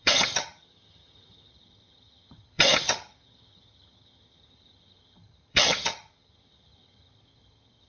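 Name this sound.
gas booster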